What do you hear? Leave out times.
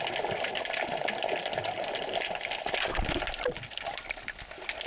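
Underwater sound of snorkelling, heard with the microphone below the surface: a steady muffled water rush with many scattered small clicks and occasional low thumps.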